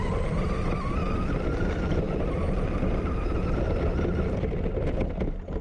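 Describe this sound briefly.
Radio-controlled car running hard, with a whine that rises and falls in pitch as the throttle changes, over a loud low rumble. The sound dips briefly a couple of times.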